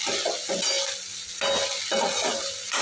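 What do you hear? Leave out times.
Metal spatula stirring okra and onions in a metal kadai, clinking and scraping against the pan in runs of quick strokes over a steady sizzle of frying.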